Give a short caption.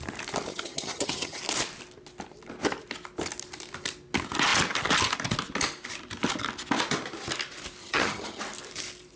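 Foil trading-card pack wrapper crinkling and tearing in several bouts as it is handled and pulled open.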